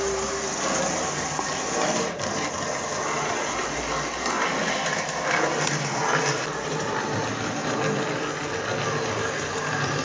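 Hornby Rocket model locomotive running on OO gauge track: the faint, steady whirr of its small electric motor and wheels on the rails, with a couple of light clicks.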